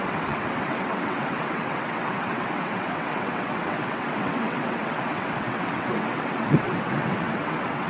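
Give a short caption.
Shallow river rushing over rocks and through rapids: a steady, even rush of water.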